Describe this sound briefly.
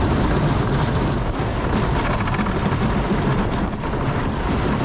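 Wooden roller coaster train running at speed over its wooden track: a steady, loud rumble and clatter of the wheels.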